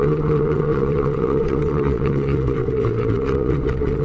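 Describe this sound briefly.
Snowmobile engine running steadily while riding, its pitch slowly rising and falling several times.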